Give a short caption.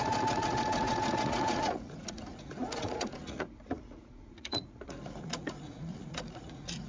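Electric sewing machine stitching a label onto a thick terry towel in three runs.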